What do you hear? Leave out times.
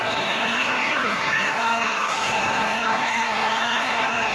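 Large stadium crowd: many voices shouting and chattering at once.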